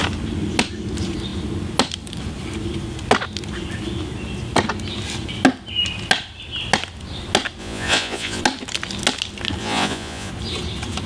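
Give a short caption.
Hatchet chopping into a birch log set on a wooden chopping block.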